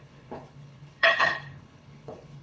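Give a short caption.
Wooden kitchen wall-cabinet door being opened and shut.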